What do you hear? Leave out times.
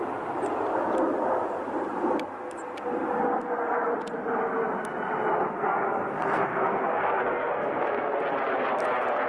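Two F-35 fighter jets passing low overhead in formation under power, climbing out of a go-around with a loud, continuous jet roar.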